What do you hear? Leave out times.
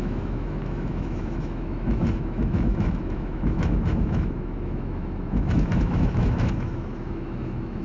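Road and wind noise inside a car moving along a highway.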